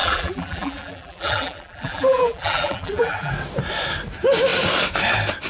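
A woman sobbing: ragged gasping breaths broken by short whimpering cries, with the loudest sob about four seconds in.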